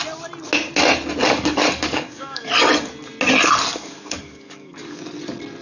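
Steel ladle scraping and knocking against a black iron kadai while stirring thick apple halwa, in quick repeated strokes. The strokes stop about four seconds in.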